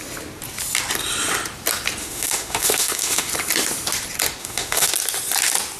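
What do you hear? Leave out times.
Scissors snipping through a metal foil pouch, with the foil crinkling as it is cut and handled. Irregular sharp snips and crackles.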